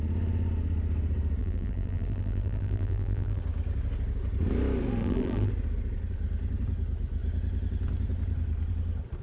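Adventure motorcycle engine running at low revs, with a brief rise and fall in pitch about four and a half seconds in; the engine sound drops away near the end.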